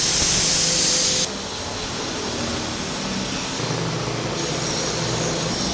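Compressed-air blow gun hissing as it blows water off a freshly washed motorcycle, cutting off about a second in. After that, an air compressor runs with a steady hum.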